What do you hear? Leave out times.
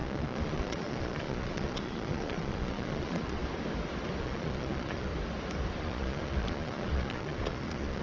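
Steady rain, a dense even hiss.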